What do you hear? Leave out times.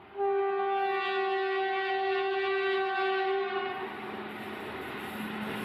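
An Indian Railways WAP-4 electric locomotive hauling an LHB coach rake passes through at speed, its wheels clattering over the rails. Locomotive horn blasts sound over the train noise.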